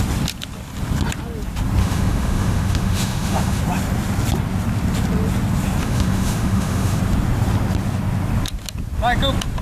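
Soccer ball being passed back and forth on grass: sharp single thuds of foot striking ball, a few seconds apart, over a steady low background rumble.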